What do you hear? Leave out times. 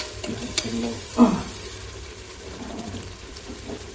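Marinated mutton frying in oil in a pressure cooker, sizzling steadily while a ladle stirs it. Scattered knocks and scrapes of the ladle against the pot.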